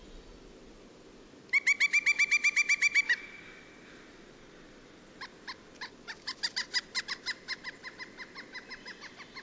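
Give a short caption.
Pileated woodpecker calling.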